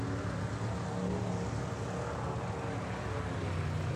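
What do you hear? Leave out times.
Quad ATV engine running at a fairly steady pitch, rising and falling slightly.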